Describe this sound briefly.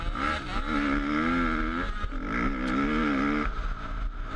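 KTM motocross bike engine revving hard at full race pace, its pitch climbing, breaking off and climbing again over and over as the rider accelerates, shifts up and shuts the throttle for corners and jumps.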